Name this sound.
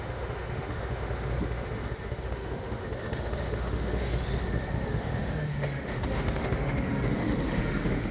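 train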